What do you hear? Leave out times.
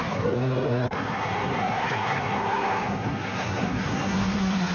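Rally car engine revving up and down again and again.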